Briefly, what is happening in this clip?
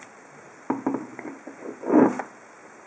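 Small metal clicks and scrapes of pliers working at the back of a pin-tumbler lock cylinder's plug as it is taken apart.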